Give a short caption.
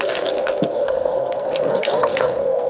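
A bunch of keys jangling in a hand as a series of small metallic clicks and jingles.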